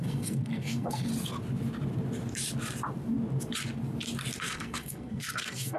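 Paper pages of a new book being handled and turned: short, crisp rustles and flicks of paper, a dozen or so in quick succession.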